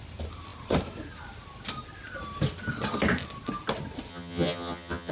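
Aluminium top-mount intercooler knocking and clunking against the engine and its brackets as it is lowered into place: a handful of sharp knocks spread over a few seconds, the loudest about a second in.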